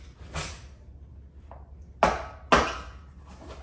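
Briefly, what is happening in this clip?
Kitchen utensil noise as a teaspoon of baking soda is measured from its cardboard box into a mixing bowl: a measuring spoon tapping and knocking, mostly in pairs.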